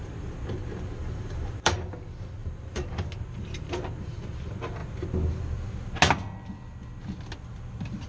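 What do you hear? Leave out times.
A cover panel inside a refrigerator's fresh-food compartment being pressed firmly and snapped into place over the evaporator sensor: a series of sharp clicks and knocks.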